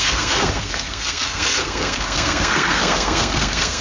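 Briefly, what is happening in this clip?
Scattered small knocks, clicks and scrapes with rustling, from someone moving and handling material in a cramped space.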